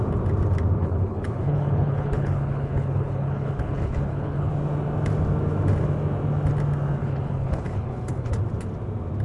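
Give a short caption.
1988 BMW M3 (E30)'s S14 four-cylinder engine running.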